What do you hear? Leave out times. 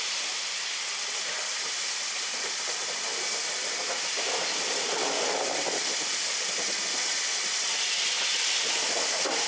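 Steam locomotive 61994 The Great Marquess, a three-cylinder LNER K4 2-6-0, running light engine: a steady hiss of steam with its wheels on the rails.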